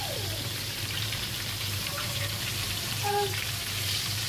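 Chicken pieces frying in shallow oil in a pan, a steady sizzle with constant small crackles.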